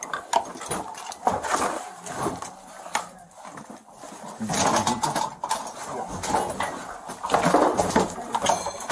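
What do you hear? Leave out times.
Police officers' tactical gear rustling and clinking as they move, heard close on a body-worn camera, with scattered knocks and scrapes and louder bursts of handling noise.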